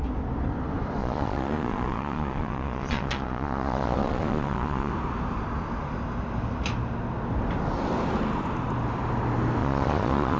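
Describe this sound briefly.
Steady low diesel rumble of the idling Peterbilt car carrier, with road traffic swelling past now and then and a few short, sharp metallic clicks.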